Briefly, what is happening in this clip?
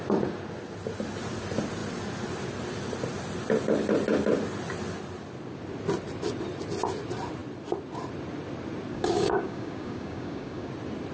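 Knife chopping on a cutting board.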